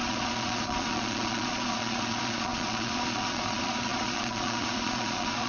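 Strauch Mad Batt'r electric drum carder's motor running steadily with an even hum, and a faint tick about every two seconds.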